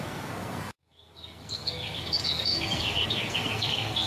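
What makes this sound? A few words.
bird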